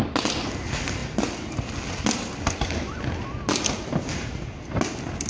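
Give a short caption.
Aerial fireworks shells bursting overhead: a string of about seven sharp bangs at uneven intervals over a steady low rumble.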